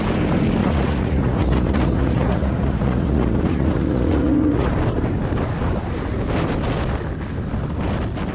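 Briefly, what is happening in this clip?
Enduro dirt-bike engine running and revving up and down under throttle while riding, mixed with wind buffeting on the helmet camera's microphone.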